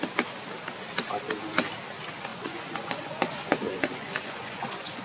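Outdoor insect ambience: an even hiss with a thin, high steady tone, dotted with scattered sharp ticks and clicks and a few faint, short low calls.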